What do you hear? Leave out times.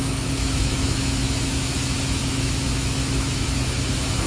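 Hydraulic power unit of a 2980-ton Husky plastic injection molding machine running, a steady hum over a broad hiss.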